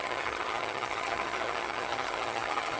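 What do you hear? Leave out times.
Sewing machine running steadily without a pause, the needle stitching in a fast, even rhythm.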